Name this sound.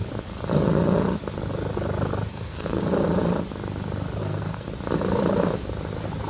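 cat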